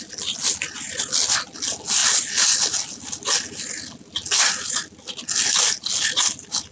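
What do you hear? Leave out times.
Apples being peeled by hand with a blade: irregular crisp scraping and crunching strokes as the skin is pared off.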